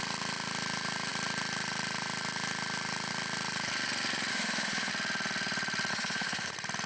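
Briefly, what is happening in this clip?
Briggs & Stratton Model 6S single-cylinder flathead engine running steadily.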